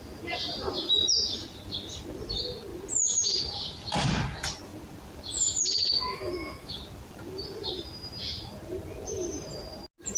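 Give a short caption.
Small birds chirping.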